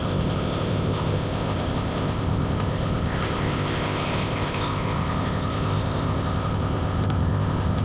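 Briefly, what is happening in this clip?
Steady road noise from a vehicle moving in traffic: a low engine hum under an even rush of wind and tyre noise, with a faint steady whine, unbroken throughout.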